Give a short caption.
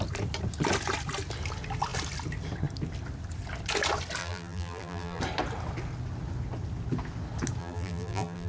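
Water lapping and sloshing against a plastic fishing kayak's hull.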